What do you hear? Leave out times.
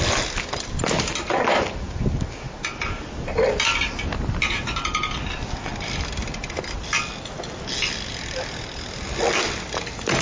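BMX bike rolling on asphalt, with several sharp metallic clatters and knocks as the bike comes down from flat 360 attempts.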